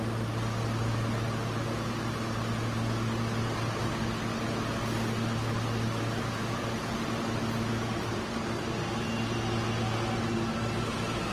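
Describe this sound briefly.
Steady low machine hum over an even rush of air noise on a New York City subway platform.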